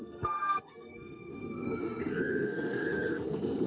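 Coaster riders screaming: a short high-pitched cry, then a long held scream that jumps higher partway through. Under it runs the steady rush of the moving train and wind, growing louder.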